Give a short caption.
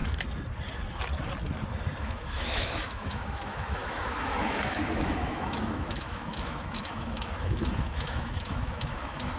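Carrera Kraken mountain bike being ridden over a paved footpath: a steady low rumble of tyres and wind, with frequent sharp rattles and clicks from the bike as it goes over bumps, and a few brief louder swells of noise.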